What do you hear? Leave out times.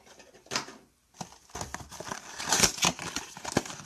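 Cardboard trading-card blaster boxes being torn open and their foil-wrapped card packs pulled out and stacked, crinkling and tearing in irregular bursts.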